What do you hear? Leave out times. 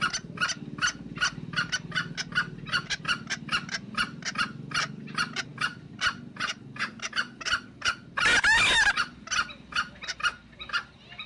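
Green junglefowl calls played as a hunting lure: a fast run of short clucking calls throughout.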